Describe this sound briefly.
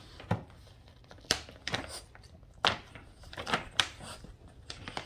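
A Boston terrier mouthing and tugging at a brown kraft-paper mailer bag.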